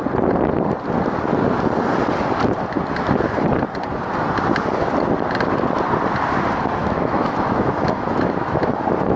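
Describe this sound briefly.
Wind rushing and buffeting on the microphone of a camera on a moving bicycle, a dense irregular rumble.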